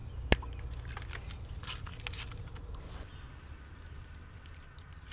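Small clicks and taps of a lawn tractor carburetor being taken apart by hand to remove its float bowl, with one sharp click about half a second in and a few fainter ones around two seconds in, over a low steady hum.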